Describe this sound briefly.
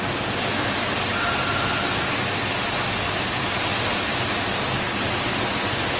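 Steady, unchanging rushing noise of running water.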